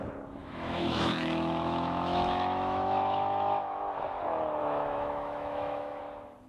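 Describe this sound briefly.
Chevrolet C7 Corvette Stingray's naturally aspirated 6.2-litre V8 accelerating hard through the gears from its quad exhaust. Engine pitch climbs.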